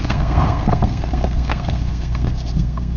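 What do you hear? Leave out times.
Blocks of soft, powdery gym chalk crushed and crumbled by hand: crisp crunching and crackling as chunks break apart, with crumbs and powder pattering down.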